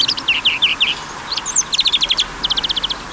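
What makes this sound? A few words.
songbird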